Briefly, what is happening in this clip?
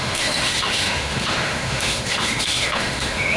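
Scattered light clicks and scrapes of a wooden-handled utensil in a ceramic bowl and against a wire grill basket as sauce is basted onto whole fish grilling over a wood fire.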